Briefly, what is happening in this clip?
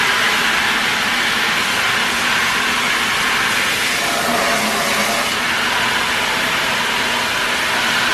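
Pressure washer running, its wand spraying a stream of water into a plastic bucket of degreaser concentrate.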